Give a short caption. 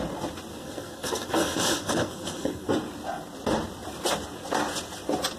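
Kitchen handling noises at a stainless steel sink: a plastic cup set down and other items moved, giving a string of irregular clicks and knocks.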